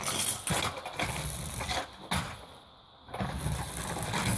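Kick scooter wheels rolling on asphalt, with two sharp knocks in the first half. The rolling dies away about halfway through, then comes back and grows louder near the end.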